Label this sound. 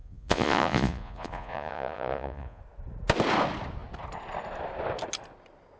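pistol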